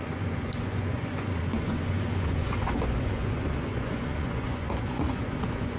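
Small cardboard toy boxes being handled and set down, giving a few light taps and knocks, the loudest about five seconds in, over a steady low background hum.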